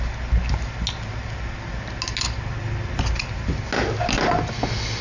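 Scattered light clicks of hand tools being handled against the sander's metal housing, with two louder sharp clacks about three and a half seconds in as a pair of pliers is picked up off the bench.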